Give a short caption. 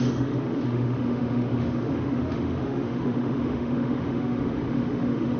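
Handheld hair dryer running.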